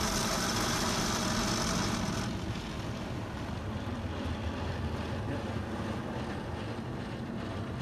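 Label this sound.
car wash jets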